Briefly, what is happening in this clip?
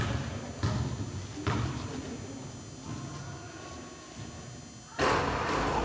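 Basketball bounced on a hardwood gym floor.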